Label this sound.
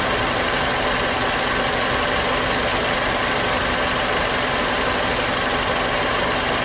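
car engine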